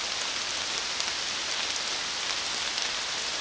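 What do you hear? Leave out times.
Steady rain falling on leafy forest trees: an even hiss with the ticks of many individual drops.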